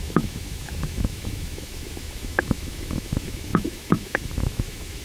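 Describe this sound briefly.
Underwater ambience picked up by a submerged camera: a faint, muffled low rumble with about half a dozen sharp, irregular clicks and ticks.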